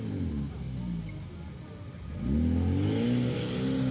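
Off-road 4x4's engine revving while driving through deep sand: the revs fall away in the first second, then climb sharply about two and a half seconds in and are held high under load.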